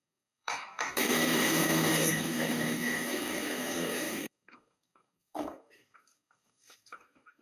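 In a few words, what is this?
mixer grinder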